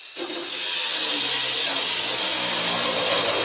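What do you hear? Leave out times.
Angle grinder cutting into the sheet steel of a car's rear wheel arch, a steady grinding with a spray of sparks.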